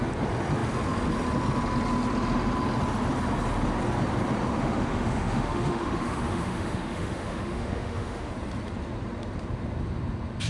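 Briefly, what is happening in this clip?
Cross Country Class 170 Turbostar diesel multiple unit passing at low speed.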